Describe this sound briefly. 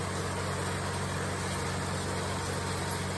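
Ford 4610 tractor's diesel engine running steadily at a constant speed, pulling the mower through the hay.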